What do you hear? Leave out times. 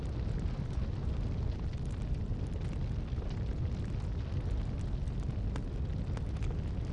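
Open flames burning steadily: a dense, constant rush of fire, heavy in the low end, with many small crackles and pops.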